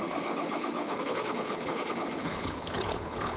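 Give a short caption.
Old farm tractor's engine running steadily.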